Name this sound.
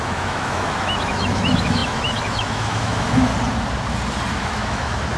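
bird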